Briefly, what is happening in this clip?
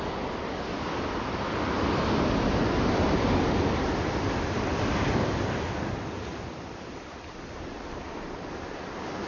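Ocean surf breaking and washing up a rocky shoreline, rising and falling wave by wave.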